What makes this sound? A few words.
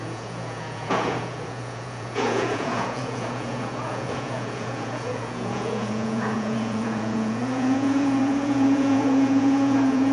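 blender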